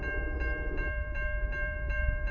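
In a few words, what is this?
crossing bell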